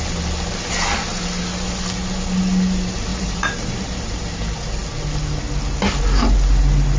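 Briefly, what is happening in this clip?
A spatula scooping thick prawn curry out of a nonstick pot into a glass bowl: soft scraping and stirring in the thick curry.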